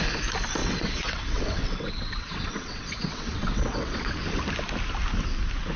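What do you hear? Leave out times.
Water lapping and sloshing against a fishing kayak's hull as it moves, with scattered light clicks and knocks.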